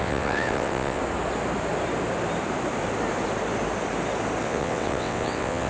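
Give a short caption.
Steady outdoor river ambience: an even rushing noise with a few faint ticks, and a low rumble that comes and goes.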